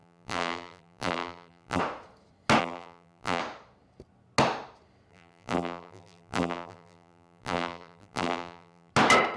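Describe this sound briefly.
Carving gouges held upright on the lines of a carved pattern, struck sharply from above to set in the design in the wood.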